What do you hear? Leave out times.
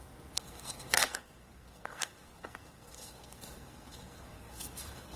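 Hard plastic toy car track pieces and connectors being handled and pushed together: scattered clicks, snaps and rubbing of plastic.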